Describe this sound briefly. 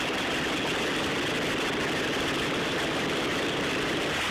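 Air-cooled VW flat-four camper engine running on test outside the vehicle, a loud steady run.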